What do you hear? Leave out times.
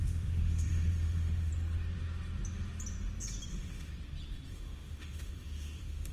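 Electric go-kart rolling slowly over a concrete floor, a low rumble that dies down as the kart slows, with short high-pitched squeaks scattered through it.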